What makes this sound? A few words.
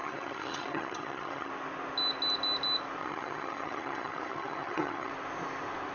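induction hob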